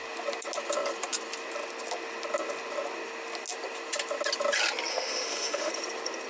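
Kitchen knife cutting melon on a plastic cutting board, with the pieces set into a ceramic bowl: a run of light clicks, taps and scrapes, the sharpest about half a second in and near three and a half and four and a half seconds in, over a faint steady hum.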